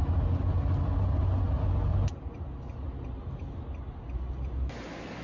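Steady low rumble of a car driving on a highway, heard from inside the cabin. It breaks off with a click about two seconds in and carries on quieter.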